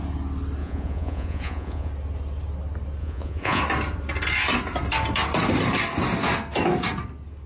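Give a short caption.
Scrap metal, a metal frame and lengths of metal tubing, clanking and scraping in bursts as it is handled and loaded into a trailer.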